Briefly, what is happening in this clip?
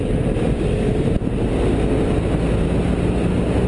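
BMW F650GS motorcycle engine under way with heavy wind rushing over the camera microphone.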